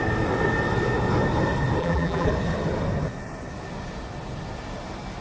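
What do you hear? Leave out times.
Aircraft towing tractor working under the load of an airliner, a steady heavy engine drone with slowly sweeping higher tones.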